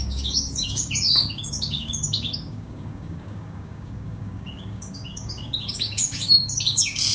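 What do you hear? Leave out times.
Caged European goldfinch singing.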